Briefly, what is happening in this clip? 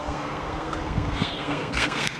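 A bird calling.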